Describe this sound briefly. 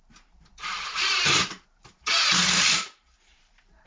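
Power drill driving 2.5-inch screws into a frame.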